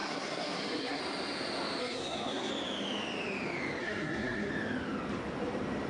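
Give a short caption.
2008 Shelby GT500 coasting down off throttle on a chassis dyno after a pull.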